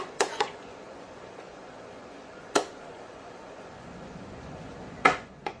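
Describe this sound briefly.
Metal spoon and fork clinking and scraping against a ceramic plate and bowl during a meal.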